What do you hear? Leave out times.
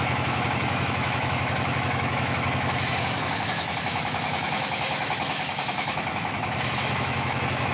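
Engine-driven homemade table circular saw running steadily while ripping a teak log lengthwise.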